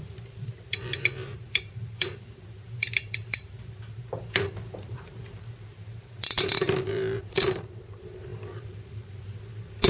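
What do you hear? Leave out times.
Metal Fight Beyblade parts, metal wheels and plastic pieces, clicking and clinking as they are handled and snapped together: irregular sharp clicks and short rattles, a few with a brief metallic ring, over a steady low hum.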